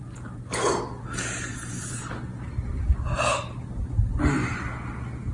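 A man breathing hard through the burn of an extremely hot pepper chip: about four sharp, noisy breaths a second or so apart.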